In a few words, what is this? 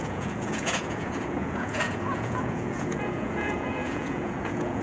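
street traffic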